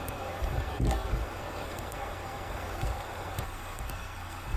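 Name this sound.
knock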